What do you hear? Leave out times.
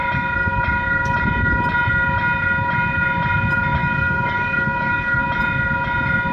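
Level crossing warning bells ringing steadily over the low rumble of a freight train's wagons rolling through the crossing. Louder clanks come a few times as wagons pass over the rail joints.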